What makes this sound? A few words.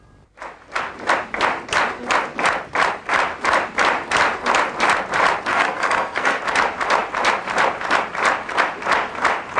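audience applause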